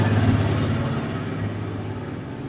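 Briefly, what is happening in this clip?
A motor vehicle passing by.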